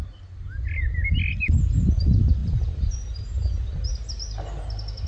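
Wind rumbling on the microphone outdoors while small birds chirp, with short calls about half a second in and scattered higher twitters after. Near the end it switches to the steady hum of a boat's motor with water noise.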